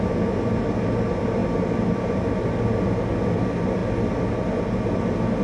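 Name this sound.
machine hum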